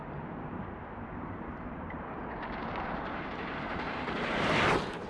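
Extreme Bull K4/K5 electric ride passing close by at speed: a rushing tyre-and-motor noise that builds over a few seconds, is loudest as it goes past, then drops away suddenly.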